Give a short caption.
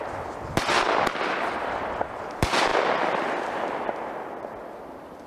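Weco 'Epic' nine-shot firework cake firing.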